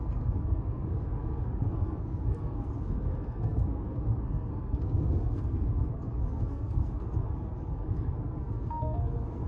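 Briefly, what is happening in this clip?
Car driving, a steady low rumble of engine and road noise with no break.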